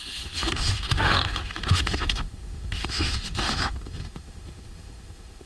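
Hand-handling noise: scraping and rustling of a plastic cotter-pin assortment case and needle-nose pliers, with small clicks, fading to quiet in the second half as the pliers work at the brake pedal's cotter pin.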